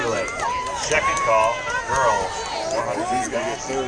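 Crowd babble: the overlapping voices of many spectators talking at once, with no single voice standing out.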